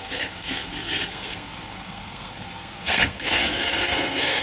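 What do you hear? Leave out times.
Craft knife blade scraping and cutting through printed paper card on a cutting mat, in short scratchy strokes.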